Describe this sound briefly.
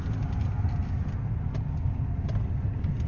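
In-cabin sound of a 1986 Alfa Romeo Spider Veloce on the road, its 2-litre twin-cam four-cylinder running with a steady low rumble and wind noise. The sound eases off gradually as the car slows.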